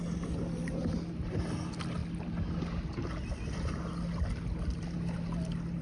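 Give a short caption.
Small waves lapping against a kayak's hull, with wind on the microphone, a steady low hum and a few light knocks.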